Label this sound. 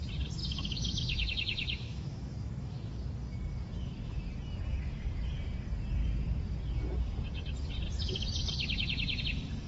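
bird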